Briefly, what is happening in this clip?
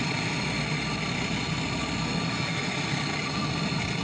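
Gas brazing torch burning with a steady hiss while it heats a copper tube joint at a refrigerator compressor.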